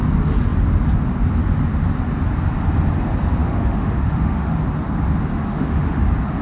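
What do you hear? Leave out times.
Steady urban road traffic: vehicles running past with a continuous low rumble.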